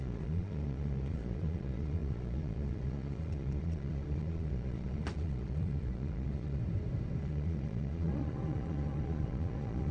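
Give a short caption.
Steady in-flight cabin rumble of a Boeing 777-200ER on its descent, engine and airflow noise heard from a window seat beside the engine.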